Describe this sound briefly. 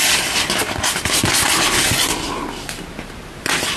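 Cotton tenugui cloth rustling and rubbing as it is knotted and adjusted around a styrofoam mannequin head.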